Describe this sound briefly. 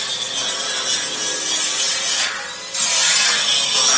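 Angle grinder grinding steel on a truck bed's welded floor plate.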